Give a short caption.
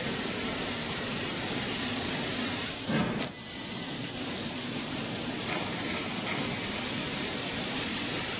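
Baiwei 1000 W laser cutter cutting 6 mm stainless steel plate: a loud, steady hiss of the gas jet and spray at the cutting head.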